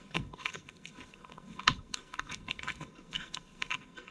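Needle-nose pliers twisting thin copper wires together: a faint run of small, irregular clicks and scrapes, with one sharper click about two seconds in.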